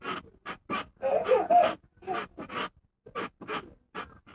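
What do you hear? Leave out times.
A toddler's excited breathy giggles and huffs in quick short bursts.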